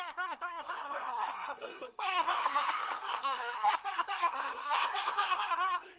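A person laughing hard and fast: a rapid run of high-pitched "ha" bursts, about five or six a second, pausing briefly a little after one and a half seconds in and again near the end.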